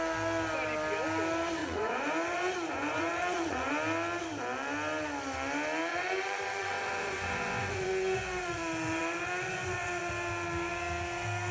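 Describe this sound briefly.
Sport bike's engine revved hard through a burnout.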